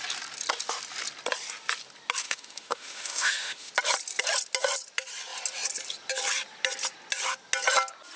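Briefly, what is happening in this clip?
Cooking sounds while rice pilaf is made.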